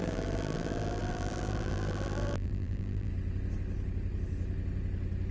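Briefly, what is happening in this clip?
Sport motorcycle engine pulling away at low speed.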